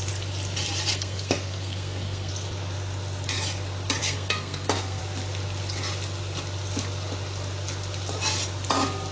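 Sliced shallots sizzling as they are stir-fried in a metal wok. A metal spatula scrapes and clicks against the pan every so often, with a cluster of strokes about halfway through and another near the end, over a steady low hum.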